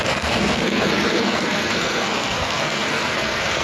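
Model trains running on a layout: the steady noise of metal wheels rolling on the rails as the cars pass close by.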